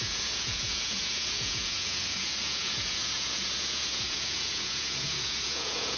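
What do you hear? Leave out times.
1910 Swedish-built E2 steam locomotive.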